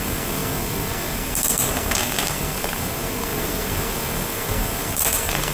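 Computer keyboard keystrokes in a few short bursts while code is typed, over a low steady hum.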